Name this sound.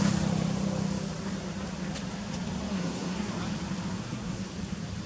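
vehicle engine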